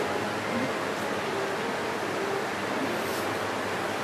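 Steady hum and rush of a cold wine cellar's air conditioning and ventilation.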